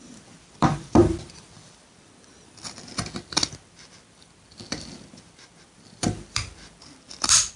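Metal scissors snipping through a strip of fur: a series of short, separate snips at uneven intervals, the loudest near the end.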